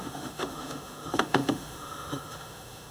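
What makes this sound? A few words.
handling noise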